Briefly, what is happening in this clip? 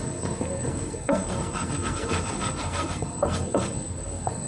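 Fingers rubbing and blending soft pastel on paper, a faint dry rubbing, with four soft taps scattered through.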